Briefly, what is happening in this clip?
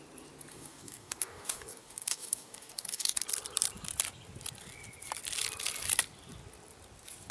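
Fingers scratching and picking at the dry, stringy bark of a eucalyptus trunk, giving irregular crackling, tearing scrapes.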